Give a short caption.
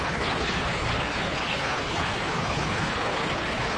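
Steady outdoor ambience.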